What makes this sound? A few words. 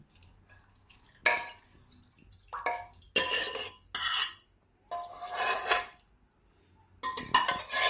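pots and pans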